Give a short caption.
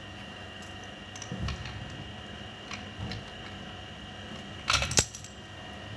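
Light metal clicks.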